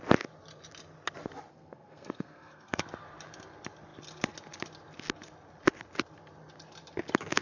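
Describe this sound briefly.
African grey parrot biting and chewing a small plastic toy car, its beak making irregular clicks, taps and crunches.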